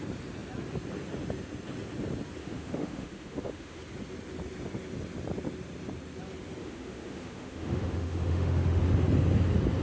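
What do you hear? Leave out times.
Yacht's diesel engines running with churning propeller wash and wind buffeting the microphone.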